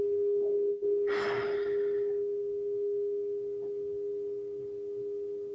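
Long, steady ringing tone of a meditation bowl slowly fading, with a lower tone coming in partway through. A short breath sounds about a second in.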